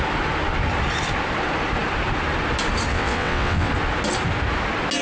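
A ladle stirring thick dosa batter in a steel vessel: a few light clicks and scrapes over a steady background hiss.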